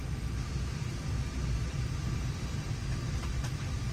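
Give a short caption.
Steady low rumble of an Airbus A320 heard from inside the cockpit, with a faint steady high tone running over it.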